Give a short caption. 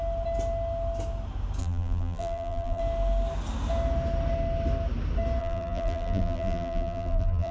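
Semi truck's diesel engine idling with a low rumble, heard from the cab.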